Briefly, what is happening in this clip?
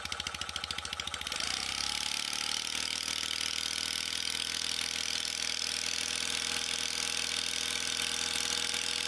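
Stuart Turner Sirius model steam engine running on live steam with rapid, even exhaust beats.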